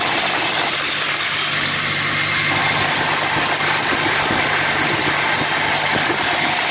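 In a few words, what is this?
tractor engine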